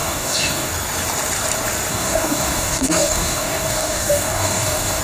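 Outdoor ambience with a faint steady hum. A brief falling chirp comes about half a second in, and a single sharp knock about three seconds in.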